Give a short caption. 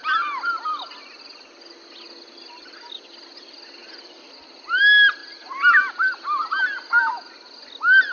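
African fish eagle calling.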